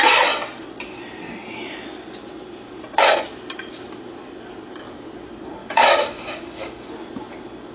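A spoon scraping and clinking against a metal skillet three times, about three seconds apart, as cooked ground beef is scooped out.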